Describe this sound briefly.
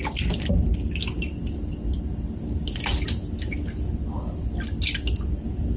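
Water splashing and dripping as bitter bolete mushrooms are rubbed clean by hand in a plastic tub of water: irregular small splashes and drips.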